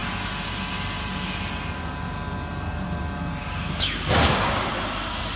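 Pellet packing machine running with a steady hum and faint whine. About four seconds in come two sharp bursts of air hiss in quick succession, typical of its pneumatic valves venting.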